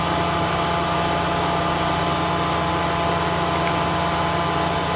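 Steady hum and hiss of room tone, with mains hum and a few faint steady tones and no distinct events; it cuts off abruptly at the very end.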